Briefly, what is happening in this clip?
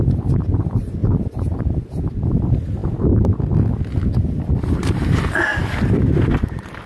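Footsteps on loose gravel, irregular and uneven, with a few small clicks and the rustle of a hand-held camera being moved.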